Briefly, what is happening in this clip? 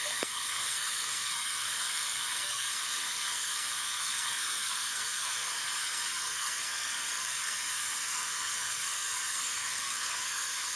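Steady steam hiss from the sound decoder's speaker in an HO scale geared steam locomotive model.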